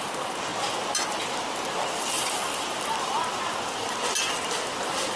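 Banana and egg roti frying on a flat griddle: a steady sizzle, with a metal utensil clicking sharply against the pan twice.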